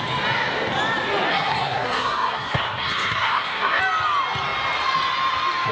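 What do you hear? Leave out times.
Live basketball game sound in a gym: a ball being dribbled on the hardwood court, many short squeaks of sneakers, and indistinct voices of players and spectators throughout.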